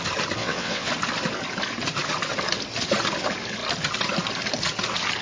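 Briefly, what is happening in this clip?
Water gushing from the spout of a newly installed hand pump as its handle is worked, splashing onto the ground in a steady stream.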